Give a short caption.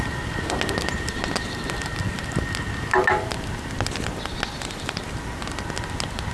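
Sticks burning in a small wood-gas twig stove, crackling with many sharp irregular pops.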